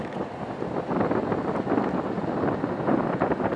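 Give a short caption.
Road and engine noise heard from inside a moving car, with scattered short knocks and rattles.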